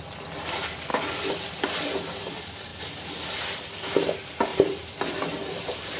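Ginger chicken sizzling as it fries in oil in a pot, while a wooden spatula stirs it, scraping and knocking against the pot at irregular moments.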